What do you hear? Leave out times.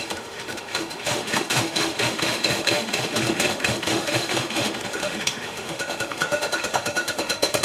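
Wire balloon whisk beating eggs into creamed butter and sugar in a glass bowl.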